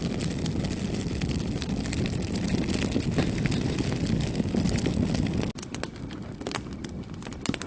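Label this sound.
campfire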